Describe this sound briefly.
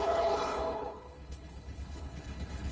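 Freight-train diesel locomotives' multi-chime air horn blowing for a grade crossing: four blasts, the first shorter and the later three long. Under them runs the steady low rumble of the diesel engines as the locomotives pass, with wheel clatter as the cars follow.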